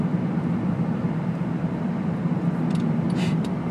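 Steady road and engine noise of a moving car heard from inside the cabin, a low even rumble, with a short hiss about three seconds in.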